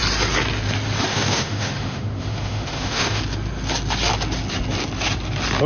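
Clear plastic wrapping crinkling and rustling in irregular crackles as it is handled and pulled off a lightsaber.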